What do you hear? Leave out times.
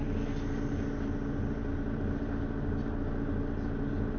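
Mercedes-Benz Citaro city bus idling at a standstill, a steady engine rumble.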